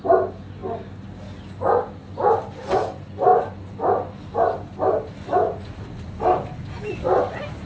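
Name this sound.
dog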